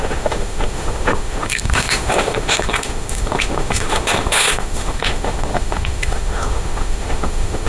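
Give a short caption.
Eating sounds of a person chewing prawn curry and rice eaten by hand.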